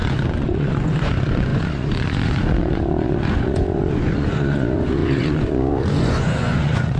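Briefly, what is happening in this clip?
Several small 110 cc dirt bikes riding a trail, their single-cylinder engines revving up and down again and again as the riders work the throttle over the bumps and jumps.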